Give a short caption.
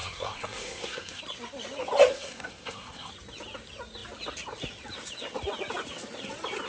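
A flock of chickens clucking and calling as they peck at scattered feed.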